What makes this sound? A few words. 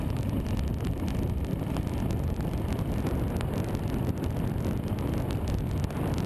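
motorcycle engine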